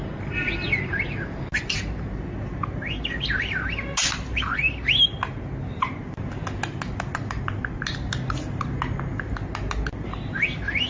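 Budgerigar chattering on a finger: short chirps and rising and falling warbles mixed with many small clicks, with one sharp loud click about three and a half seconds in. The owner presents the chatter as the bird speaking its first word.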